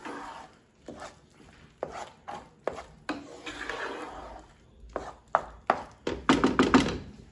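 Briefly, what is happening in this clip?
Wooden spatula stirring an egg, ham and cheese mixture in a large nonstick skillet, scraping across the pan and knocking against it at irregular intervals.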